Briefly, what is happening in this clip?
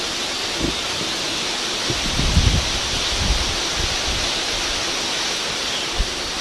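Wind rustling the leaves of the trees, a steady hiss.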